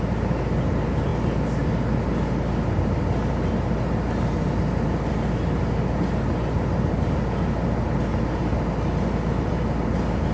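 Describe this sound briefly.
Steady machine noise with a low rumble and no clear pitch, even throughout.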